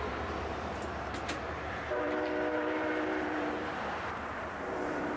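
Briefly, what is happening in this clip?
Amtrak Pacific Surfliner passenger train passing, its locomotive horn sounding a multi-note chord.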